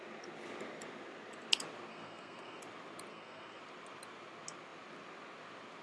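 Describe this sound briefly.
Computer keyboard typing: faint, scattered key clicks over a low, steady room hiss.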